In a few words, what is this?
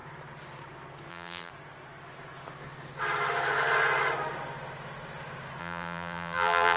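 freight train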